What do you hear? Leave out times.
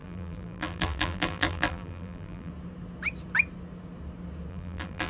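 Male cockatiel chattering.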